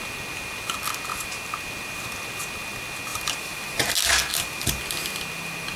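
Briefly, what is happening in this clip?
Hands handling a stitched leather pouch with metal snap fasteners: scattered rustles, taps and clicks of leather and hardware.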